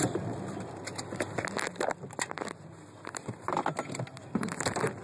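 Handling noise from a hand-held camera being moved about: a rapid, irregular run of clicks, knocks and rustles as the person gets out of the car.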